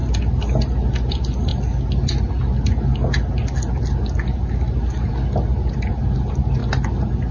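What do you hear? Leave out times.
Tabby cat eating wet food from a plate.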